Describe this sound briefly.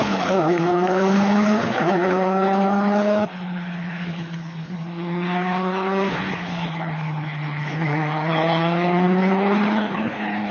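Ford RS200 Group B rally car's turbocharged inline-four at full throttle, its pitch climbing and dropping again and again through gear changes.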